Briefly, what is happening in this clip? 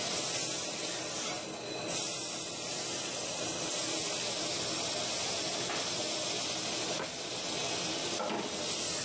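Butter and pancake batter sizzling in a hot frying pan.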